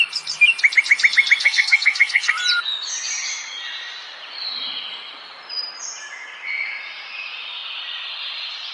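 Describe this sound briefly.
Several songbirds singing and chirping together, with a loud, fast trill of rapidly repeated notes recurring several times.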